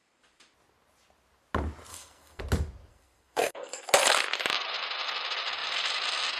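Small hard objects, coins among them, falling and clattering onto a wooden floor in four separate hits about a second apart. The last hit runs into a loud, steady rushing noise that cuts off suddenly.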